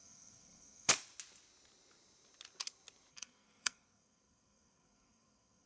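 AirVenturi AvengeX .22 PCP air rifle firing once with a sharp crack, followed a moment later by a fainter knock. About a second and a half later comes a run of light mechanical clicks and one sharper click as the action is cycled for the next pellet.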